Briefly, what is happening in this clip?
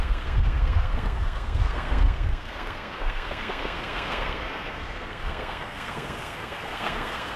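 Wind buffeting the microphone in gusts, with small lake waves washing and breaking on a sandy shore.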